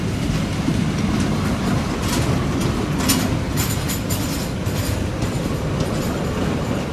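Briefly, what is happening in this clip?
Train passing close by and moving away, its wheel and rail noise slowly fading.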